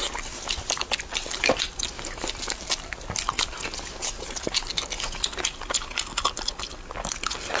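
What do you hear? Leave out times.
Close-miked eating sounds: crunching bites, chewing, and the small clicks and crackles of food being peeled and handled by fingers.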